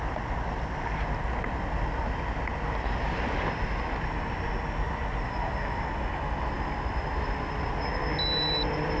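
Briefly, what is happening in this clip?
A 3D-printed tricopter's three electric motors and propellers buzzing in flight.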